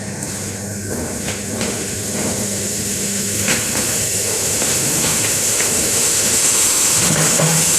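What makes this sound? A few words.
sizzling meat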